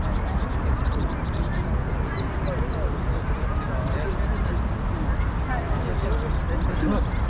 대한민국 서울특별시 서초구 잠원동 122-1번지 - Banpo Hangang Park, Birds Chirping
Banpo Hangang Park, Birds Chirping
반포한강공원, 새떼 지저귐
20 October